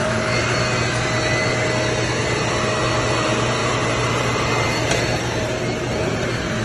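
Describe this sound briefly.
Upright bagless vacuum cleaner running on carpet: a steady motor hum with a whine, growing gradually louder as it is pushed along.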